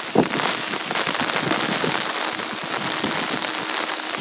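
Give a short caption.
Rain falling steadily, a continuous hiss with a few brief louder swells.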